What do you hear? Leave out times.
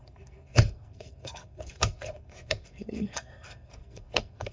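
A thin metal blade working under a laptop battery's adhesive, scraping with irregular sharp clicks against the cells and the aluminium case as it cuts through the glue.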